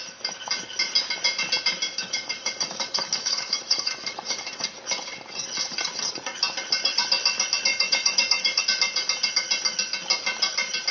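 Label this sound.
spoon stirring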